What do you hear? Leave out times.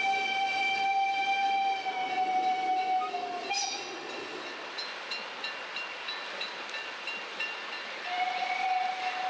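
Narrow-gauge steam locomotive's whistle.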